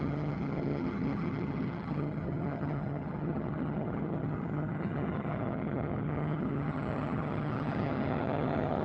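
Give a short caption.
Boeing 747-8F freighter's four turbofan jet engines on landing approach.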